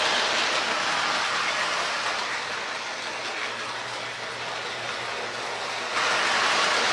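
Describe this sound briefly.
Lionel Santa Fe U36B O-gauge toy diesel locomotive running laps of a three-rail track: a steady whir of its electric motor and wheels on the rails, with clicking over the track joints.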